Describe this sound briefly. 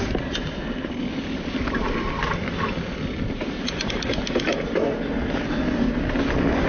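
A 2019 Specialized Turbo Levo electric mountain bike riding a dirt trail: steady tyre-on-dirt rolling noise with rattles from the bike over bumps.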